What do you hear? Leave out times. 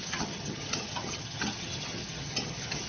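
Sliced onions and green chillies sizzling in hot oil in a stainless steel kadai, stirred with a metal spatula that clicks and scrapes against the pan many times.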